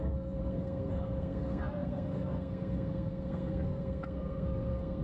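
Cabin noise of a jet airliner taxiing with its engines at idle: a steady low rumble with a constant whine, and a second, higher tone joining about four seconds in.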